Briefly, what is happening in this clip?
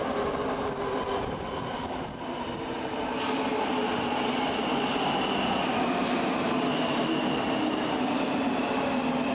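Warsaw Metro train running at the platform.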